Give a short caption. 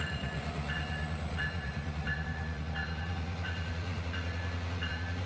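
MP36PH3-C diesel locomotive pulling slowly into a station.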